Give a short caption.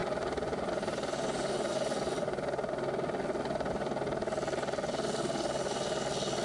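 Helicopter hovering overhead while holding a mast on its cable: a loud, steady drone of engine and rotor.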